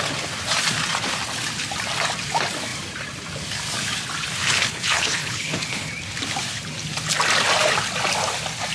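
Water splashing, sloshing and dripping in irregular surges as a fishing longline is worked hand over hand from a small boat, with louder splashes about halfway through and again near the end.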